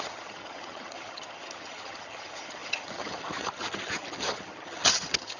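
Footsteps crunching on a riverbank of rounded stones and gravel: a few scattered crunches and clicks, coming more often from about three and a half seconds in, with the loudest pair near the end, over a steady background hiss.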